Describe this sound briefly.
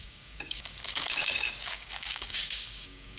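Close-up handling of food packaging and small chocolate sandwich cookies on ceramic plates and a wooden table: scattered light clicks and taps.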